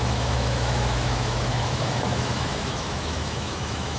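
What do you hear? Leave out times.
Sawmill band saw running with a steady low hum.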